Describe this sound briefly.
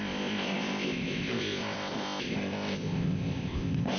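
Motocross dirt bike engine revving hard, its pitch climbing and dropping over and over as the rider works the throttle through the gears.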